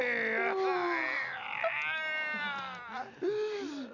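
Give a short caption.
A man groaning and crying out in pain: a string of about six short moans, each rising and falling in pitch.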